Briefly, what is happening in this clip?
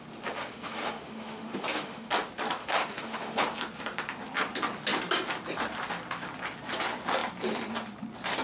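Ferrets at play.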